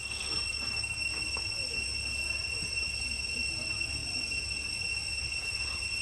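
Steady outdoor background noise: a low rumble under a constant high-pitched whine, with a few faint clicks.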